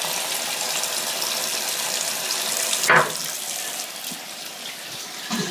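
Bathroom sink faucet running, a steady hiss of water into the basin as a small child rubs his hands under the stream. A single brief, sharp sound about two and a half seconds in is the loudest moment.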